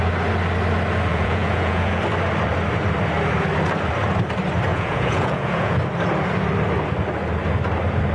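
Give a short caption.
Off-road vehicle's engine running under way on a rough dirt trail, heard on board, its pitch wandering up and down with the throttle.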